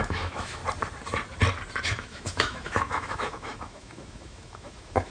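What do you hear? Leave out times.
Two dogs play-biting at each other's faces ("bitey face").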